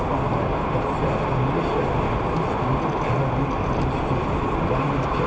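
Steady road noise heard inside a moving car at speed: tyres on the road surface and the engine, with no sudden events.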